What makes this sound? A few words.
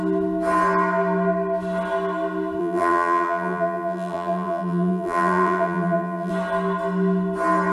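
church bell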